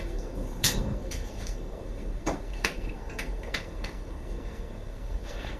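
Cats eating: faint, irregular clicks and crunches of chewing, a dozen or so, the sharpest about half a second in, over a low steady hum.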